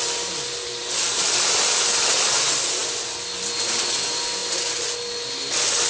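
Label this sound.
vacuum cleaner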